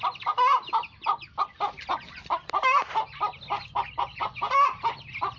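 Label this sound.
chicken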